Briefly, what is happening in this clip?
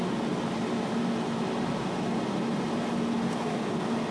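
Steady hum inside a Portland Aerial Tram cabin as it travels along its cables, with a constant low tone throughout.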